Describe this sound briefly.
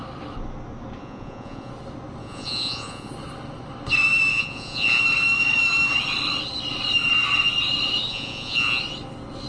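Monarch lathe running steadily with its gear hum as an insert tool cuts a GM wheel hub.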